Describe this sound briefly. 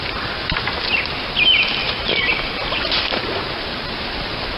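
Birds calling in short high chirps, in several groups, over a steady outdoor hiss.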